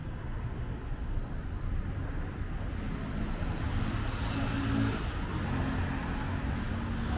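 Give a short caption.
Street traffic: a steady low rumble of cars on the road.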